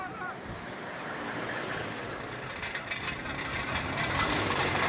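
Pickup trucks driving past on a road, their engine and tyre noise growing steadily louder as they approach, with the nearest passing close near the end.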